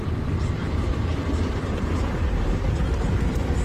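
Spinning foam brushes of a PDQ Tandem Surfline automatic car wash scrubbing wet against the car's side window, heard from inside the car as a steady dense swishing over a low rumble.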